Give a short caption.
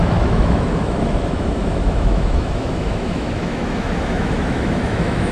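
Steady rumble and road noise of a car driving, broken by a few abrupt cuts.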